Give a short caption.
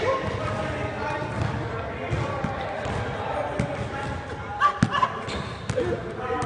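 A basketball bouncing on a court in irregular sharp bounces, amid players' voices calling out and chattering.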